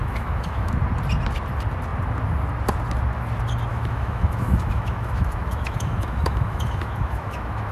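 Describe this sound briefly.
Tennis rally on a hard court: tennis balls struck by rackets and bouncing, heard as a string of sharp, irregularly spaced pops, over a steady low rumble.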